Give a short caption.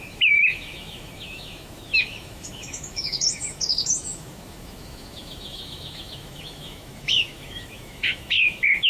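Birds chirping.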